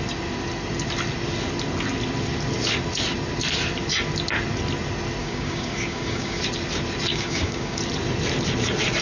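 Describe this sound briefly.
Kitchen knife cutting raw chicken on a plastic cutting board: scattered taps of the blade against the board, a few sharper than the rest, over a steady faint hum.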